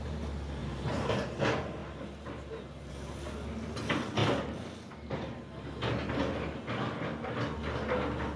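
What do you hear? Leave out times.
Demolition excavator's diesel engine running steadily, with several bursts of clattering as brick and timber debris is shifted by its claw.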